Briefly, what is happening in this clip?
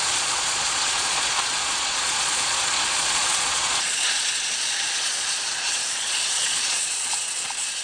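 Potato pieces and broccoli frying in oil in a pan on a single-burner gas camp stove: a steady sizzle that is being stirred with chopsticks. Its level shifts abruptly a few times.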